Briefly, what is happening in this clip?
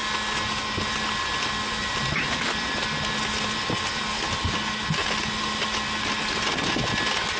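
Air spray gun spraying epoxy primer onto a bare steel car hood.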